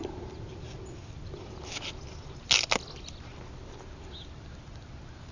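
Knife cutting into a raw, peeled Kossack kohlrabi bulb: two short crisp crunches about a second apart, the second louder.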